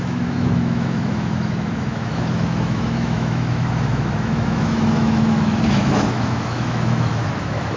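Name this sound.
traffic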